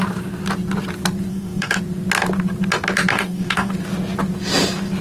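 Light scattered clicks and ticks of a small Allen wrench and fasteners being worked out of a motorcycle helmet's rear plastic plate, busiest in the middle, with a soft rustle about four and a half seconds in.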